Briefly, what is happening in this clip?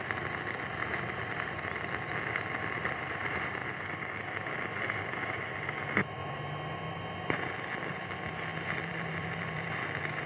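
Stick-welding arc from an AP Welding MMA-400 inverter welder, crackling and hissing steadily.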